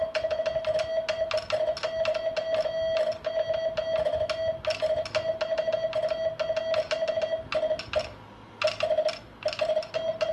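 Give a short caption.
Semi-automatic Morse 'vibro' bug key sending long runs of very rapid dots, heard as a fast-chopped beep of one pitch with the key's clicking, broken by a few short pauses. The speed weight is off its arm, so the dots come at the key's fastest rate.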